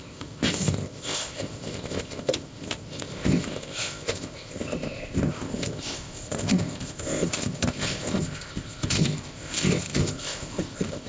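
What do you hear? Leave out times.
Irregular rustling, taps and knocks, with no steady machine sound: handling noise as a phone is moved around under a washing machine.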